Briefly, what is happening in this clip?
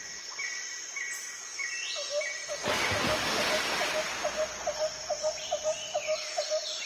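Mixed wild birdsong: repeated short chirps and down-slurred whistled calls over a steady high insect drone.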